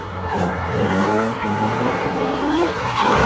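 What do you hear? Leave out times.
Car drifting: its engine revving up and down again and again as the tyres squeal in long bursts.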